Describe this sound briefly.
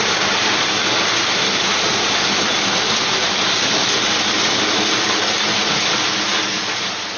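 A Märklin model train running on the track.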